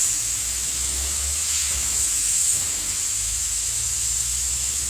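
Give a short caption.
Steady high hiss of air moving through a spray-paint booth, with a low rumble that comes and goes.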